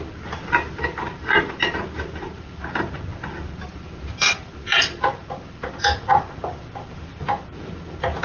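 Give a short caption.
Metal screws being backed out of a UPS battery tray's front panel with a Phillips screwdriver: irregular small clicks and clinks of the driver tip and screws on the steel case, a few of them sharper and louder than the rest.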